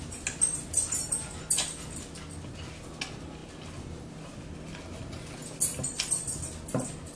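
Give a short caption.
Eating sounds close to the microphone: chewing and crunching in short bursts, with forks clicking against plates and bowls, over a faint steady low hum.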